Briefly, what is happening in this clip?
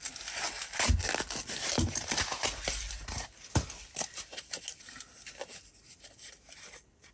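Card stiffener and cover material of a Filofax being torn and ripped by hand away from its riveted metal ring mechanism. The tearing comes in several bouts, with sharp clicks and knocks in between.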